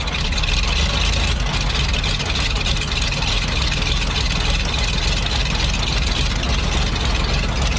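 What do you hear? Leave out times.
M4 Sherman tank engine running steadily on a test stand, out of the tank.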